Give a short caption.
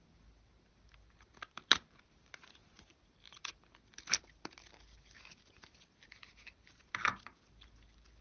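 Hands squeezing, stretching and pulling apart slime and soft clay: irregular sticky clicks and pops, with a few louder snaps.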